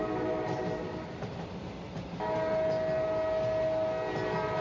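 A train horn sounding a held multi-tone chord over a steady rumble, used as a fan-made giant-creature sound. The horn drops out for about a second midway, then comes back louder and holds.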